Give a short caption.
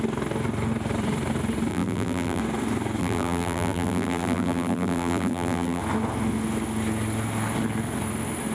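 Philippine Navy AW159 Wildcat helicopter running on its pad.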